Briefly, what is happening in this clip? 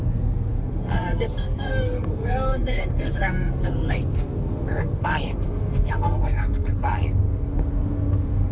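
Steady low road and engine rumble inside a moving car's cabin, with a voice speaking now and then over it.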